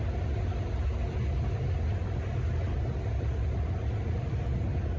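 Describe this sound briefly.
Large cargo ship passing close by: a loud, steady low rumble of its engine and propeller, with a steady hum over it, and the churn of propeller wash.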